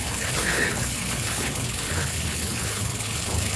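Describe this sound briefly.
Bicycle rear freewheel ticking as the bike is wheeled uphill by hand, over a steady low hum.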